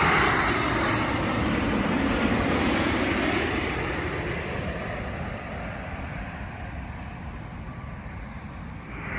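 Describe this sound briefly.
Jet airliners on final approach passing low overhead, in three separate passes: an Airbus A320-family twinjet, a Boeing 777-200ER and a Boeing 787-8. Each pass is a jet engine sound that swells and fades, with a high whine that falls in pitch as the first one goes over.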